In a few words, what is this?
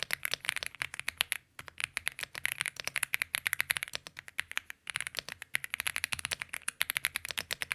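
mechanical keyboard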